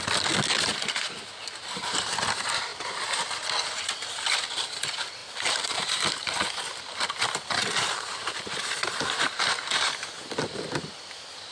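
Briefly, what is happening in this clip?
Leaves rustling and crackling as a hand pushes through foliage and handles a dry leaf, in irregular bursts.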